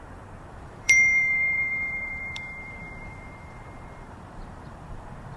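A single bright ding from a phone notification chime, which rings and fades away over about three seconds, with a faint click about a second and a half after it, over steady low background hiss.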